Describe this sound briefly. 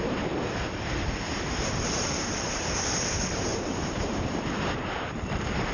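Wind buffeting the microphone of an action camera on a skier moving fast downhill, with the hiss of skis sliding over packed snow. The noise stays steady and loud throughout.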